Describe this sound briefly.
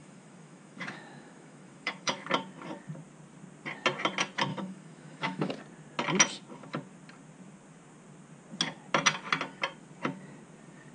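Ratchet clicking in short bursts of rapid clicks, stroke after stroke, as the nut on a motorcycle main stand's pivot bolt is run on and tightened.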